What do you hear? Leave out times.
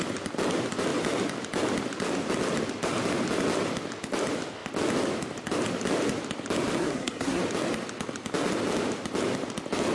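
A Master Fireworks M5-MF45 208-shot fireworks cake with 25 mm and 30 mm tubes firing a rapid, continuous barrage of shot launches and bursts.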